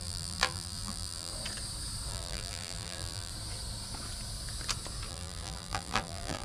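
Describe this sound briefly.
Steady, high-pitched cricket chirping, with scattered clicks and knocks of a wire being moved and terminals handled in an air conditioner's control wiring.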